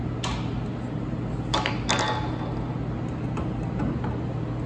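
A few light metallic clicks and clinks from a tractor distributor's cap and rotor being unclipped and handled, in the first half; the last clink rings briefly. A steady low hum runs underneath.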